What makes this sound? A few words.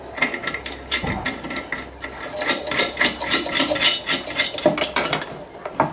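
metal bracket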